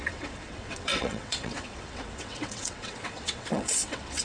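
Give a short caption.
Light clicks and taps of chopsticks and a spoon against ceramic bowls during a meal, with a few sharper clinks.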